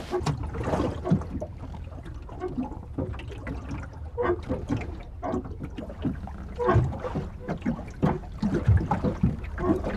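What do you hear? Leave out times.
Water lapping and slapping against the hull of a small wooden boat at anchor.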